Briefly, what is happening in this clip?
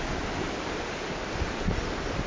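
Floodwater rushing steadily through a roadside ditch.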